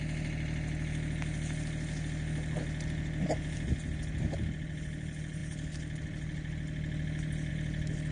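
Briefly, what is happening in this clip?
An engine idling, a constant low hum that never changes, with a few brief sharp sounds over it.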